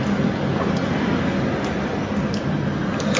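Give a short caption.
Light clicks and taps of a spoon and chopsticks against plastic and paper food cups, with soft squishing of pudding and noodles, over a steady faint hiss.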